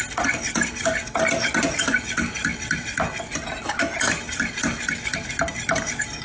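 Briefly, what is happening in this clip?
Metal fork stirring a milk and cornstarch mixture in a glass bowl: quick, continual clinks and scrapes of the fork against the glass.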